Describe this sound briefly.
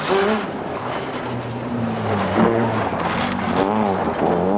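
Rally car at full throttle on a loose stage, its engine note rising and falling with gear changes as it comes through, with a few sharp cracks and tyres skidding on the loose surface.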